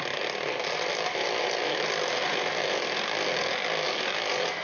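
Electric hand mixer running steadily, its beaters whisking whipped cream and sour cream in a glass bowl; it stops near the end.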